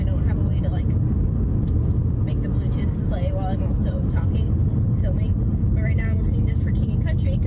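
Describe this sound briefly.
Steady low road and engine rumble inside a moving car's cabin, with a woman's voice talking faintly over it.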